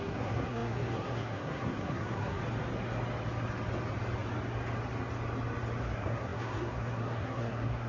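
Océ VarioPrint 120 high-speed black-and-white production printer running a print job: a steady mechanical whir with a constant low hum.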